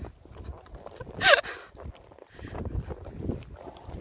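Horses' hooves clip-clopping on a chalk track as two horses walk, an irregular run of low knocks. About one and a half seconds in comes one brief call that falls in pitch.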